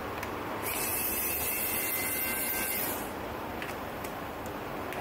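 Electric precision screwdriver running for about two seconds, a high whirring whine that starts and stops abruptly, most likely driving out one of the pentalobe screws at the iPhone 6's bottom edge. A few faint clicks of handling come before and after it.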